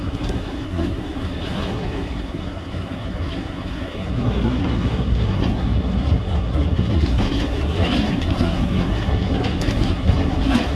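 APSRTC express bus driving, heard from inside the cabin: steady engine and road rumble with rattles from the bus body, a little louder from about four seconds in.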